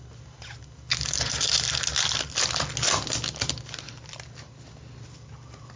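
A foil trading-card pack torn open and its wrapper crinkled. It is a crackling run of about three seconds, starting about half a second in, with a few sharper rips near the middle.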